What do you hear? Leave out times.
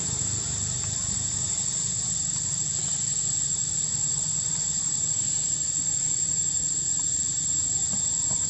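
Steady high-pitched insect drone of a tropical forest, unbroken, over a low steady rumble.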